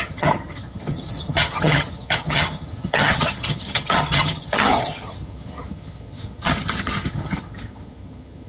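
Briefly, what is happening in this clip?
Irregular clicks, knocks and rattles with a metallic jangle as a car door is worked open and handled, with quieter stretches between.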